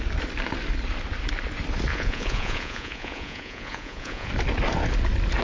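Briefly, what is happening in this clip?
Mountain bike riding fast down a dirt and rock trail, heard from a handlebar-mounted action camera: wind buffeting the microphone with a steady low rumble, and tyres crunching over the ground while the bike rattles and knocks over bumps.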